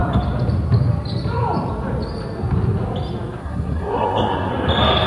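Indoor basketball game: a ball bouncing on a hardwood court, sneakers squeaking on the floor, and players calling out, with the voices louder near the end.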